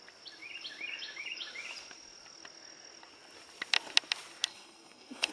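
Steady high-pitched drone of insects, with a run of about six quick rising chirps in the first two seconds. Around four seconds in come a few sharp clicks, the loudest sounds here, and a couple more near the end.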